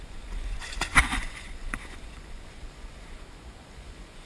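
A few light knocks and rustles of gear being handled in a kayak, the sharpest about a second in and another a moment later, over a low steady rumble of wind and water.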